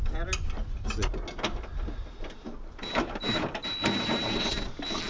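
Cordless drill with a socket driving the hood hinge bolts: a few clicks at first, then the motor whines in two short spurts and one longer run of nearly three seconds as a bolt runs in.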